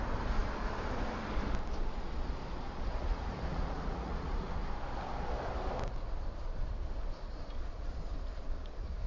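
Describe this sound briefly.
Steady rushing noise of road traffic and wind.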